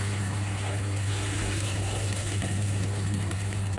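Steady low hiss of a curry pan on a gas stove as freshly added water heats over the fried masala, with a constant faint hum under it. A brief knock comes near the end.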